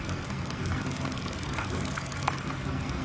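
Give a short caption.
Light, irregular splashing and ticking of water in a bowl, stirred by swimming robot fish toys and a kitten nosing at them, over a low steady rumble.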